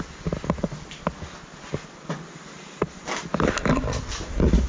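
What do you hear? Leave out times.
Footsteps with scattered clicks and knocks on a debris-strewn floor inside an abandoned rail car.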